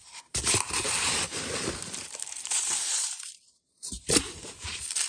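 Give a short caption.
Lechuza TerraPon granular substrate being scooped from its bag with a plastic scoop and poured into a plastic measuring cup: gritty scraping and rustling of the grains, with small clicks as they hit the cup.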